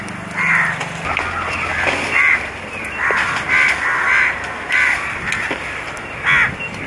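Crows cawing repeatedly, a string of short harsh calls about once or twice a second.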